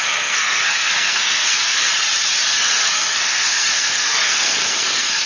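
Sandblaster blasting grit from its hand nozzle into the seams and crevices of a car body's bare sheet metal, stripping paint and rust. It makes a loud, steady hiss of compressed air and abrasive.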